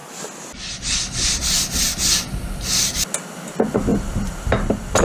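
A hand file rasping wood in a run of uneven scraping strokes, about three a second, then a few sharp knocks near the end.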